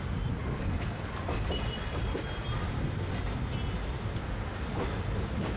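Passenger train rolling slowly over pointwork, heard from on board: a steady low rumble with a few irregular clicks as the wheels cross rail joints and points.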